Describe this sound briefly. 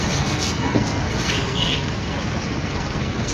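Steady rough rubbing noise, even throughout with a fine crackle, and no distinct events.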